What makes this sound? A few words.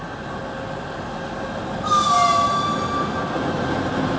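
diesel locomotive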